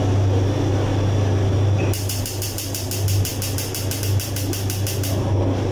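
Gas stove's electric burner igniter clicking rapidly while the knob is held turned to light the burner, about seven clicks a second for roughly three seconds.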